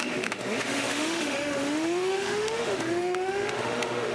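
Motorcycle engines during a stunt show: one engine revving up and down in repeated rising and falling sweeps, over another running steadily at low revs.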